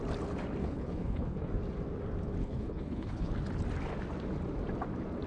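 Steady wind buffeting the microphone, with small wind-driven waves lapping at the shore.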